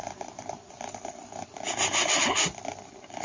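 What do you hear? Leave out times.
Kitten purring steadily under a stroking hand.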